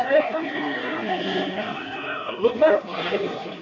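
A crowd of people talking and calling out over one another, several voices overlapping at once.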